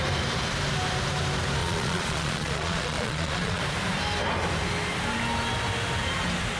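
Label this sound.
crowd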